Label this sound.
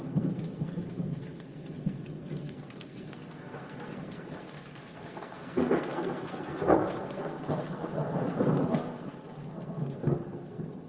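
thunderstorm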